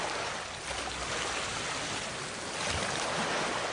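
Ocean waves washing in, a rushing sound that swells and eases, with a dull low thud about three seconds in.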